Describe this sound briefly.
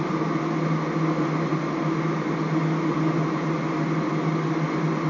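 A steady appliance hum with an even hiss, unchanging throughout.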